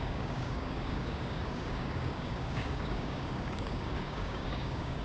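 Steady low ambient rumble, even and unbroken, with no distinct events standing out.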